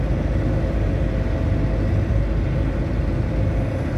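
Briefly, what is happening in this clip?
Steady low engine rumble with a constant hum, unchanging throughout.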